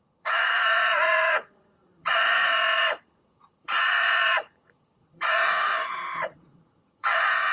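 Red fox giving loud, drawn-out screams with its mouth gaping, a threat call at a cat it is facing down. Five calls of about a second each, with short silent gaps between.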